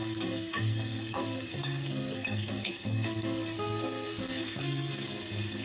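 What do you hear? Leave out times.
Hake and prawns sizzling in olive oil and onion in a frying pan as the flaked fish goes in and is stirred, with a few light clicks of plate and spatula against the pan.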